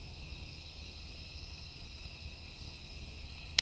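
Crickets chirring in a steady night chorus over a low background rumble, with a single sharp click near the end.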